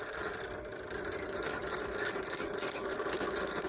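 Magnetic stirrer running steadily, its motor humming while it spins a stir bar in a glass jar of liquid culture to break up the mycelium, with faint irregular ticks over the hum.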